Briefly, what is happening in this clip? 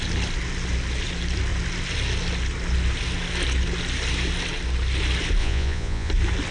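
Water rushing and splashing past the hull of a Lagoon 400 S2 catamaran under way, over a steady low hum and some wind rumble on the microphone, with a couple of faint clicks.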